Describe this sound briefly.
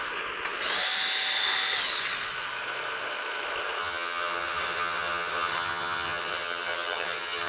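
Milling machine spindle running steadily while the workpiece is touched off at each end to find its center.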